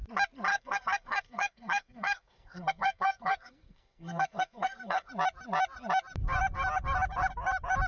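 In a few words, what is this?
goose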